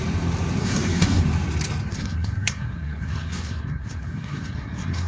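Low rumble of passing road traffic, with a few faint clicks and rustles as clothing is folded on the counter.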